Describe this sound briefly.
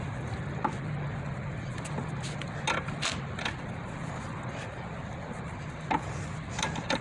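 Scissor jack being cranked by its hook-ended jack handle to lift a car: irregular metal clicks and scrapes as the handle's hook turns in the jack's screw eye.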